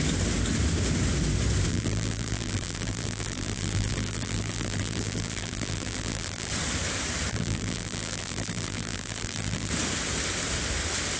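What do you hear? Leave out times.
Heavy thunderstorm: steady heavy rain.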